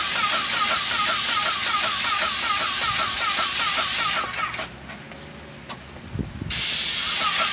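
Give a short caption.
Airless paint sprayer gun spraying paint onto siding.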